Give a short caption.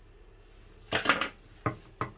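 Hands working at the water ballast vent fitting while changing its vent plug: irregular clicks, knocks and short scrapes in bursts, with short pauses between.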